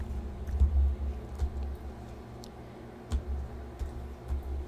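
Deck of tarot cards being handled over a table: irregular light clicks and taps of the cards, about one every half second to second, over a low rumble.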